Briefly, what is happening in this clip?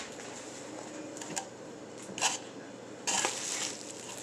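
Clear plastic wrap crinkling in irregular bursts as popcorn balls are wrapped in it by hand.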